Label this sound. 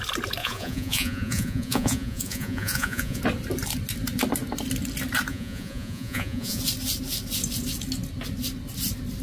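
water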